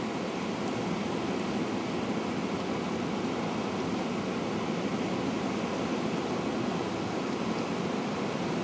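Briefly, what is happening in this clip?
Whitewater of Tanner Rapids on the Colorado River rushing steadily, an even, unbroken noise of churning water.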